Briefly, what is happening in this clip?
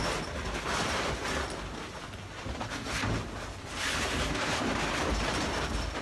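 Rustling and swishing of a pop-up hunting hide's camouflage fabric cover being pulled down over its frame.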